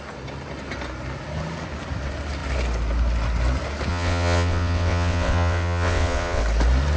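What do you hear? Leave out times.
A vehicle engine running with wind buffeting the microphone.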